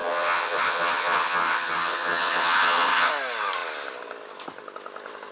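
Small two-stroke chainsaw revved up and down several times, its pitch rising and falling, then dropping back to idle about four seconds in.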